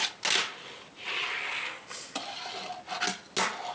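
Toy skateboard, a plastic handboard, clacking against a wooden tabletop during ollie attempts: two sharp clacks near the start and two more about three and a half seconds in, with a soft hiss in between.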